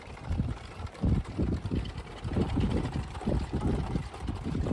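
Wind buffeting the microphone: irregular low rumbling gusts, strongest from about a second in onward.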